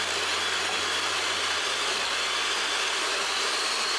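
Electric hand mixer running steadily at speed, its beaters whipping softened butter and vanilla icing sugar into buttercream frosting in a glass bowl.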